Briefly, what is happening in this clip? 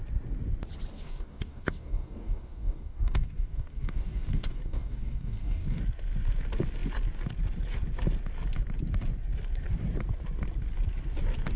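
Cross-country mountain bike rolling down a rocky trail: wind rushing on the on-bike camera's microphone with a steady rumble and many sharp rattles and knocks as the tyres and fork go over rock.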